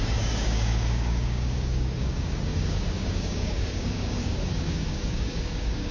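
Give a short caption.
Steady, loud low rumble of road vehicle noise.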